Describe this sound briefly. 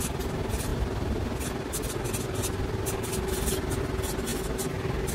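Felt-tip marker writing on paper: quick scratchy strokes in bursts, broken by short pauses between words, over a steady low hum.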